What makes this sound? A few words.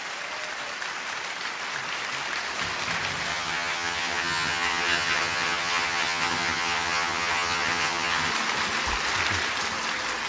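applause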